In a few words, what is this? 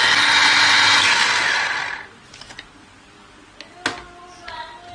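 food chopper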